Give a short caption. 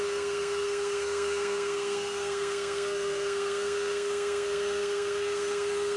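Electric stick blender running steadily in a bucket of coconut-milk soap batter, blending lye solution into the oils. It gives a constant hum at one pitch with no change in speed.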